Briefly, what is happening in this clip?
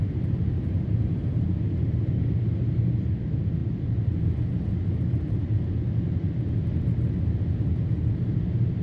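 Steady low roar of a Boeing 787 Dreamliner's cabin in flight shortly after takeoff: engine and airflow noise heard from inside the passenger cabin, with no change in level.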